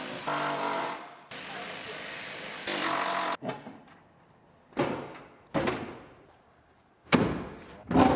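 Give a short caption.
Cordless impact driver running in two long bursts as it spins out the rear seat bolts of a Chevrolet Silverado crew cab.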